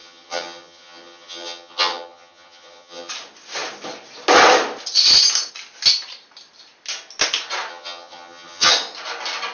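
Galvanized sheet-metal duct sections clanging and knocking as they are handled and fitted into place, sped up. There is a scatter of sharp metallic bangs, the loudest about halfway through and again near the end.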